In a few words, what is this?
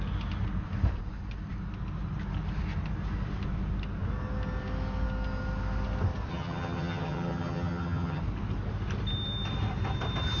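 outboard motor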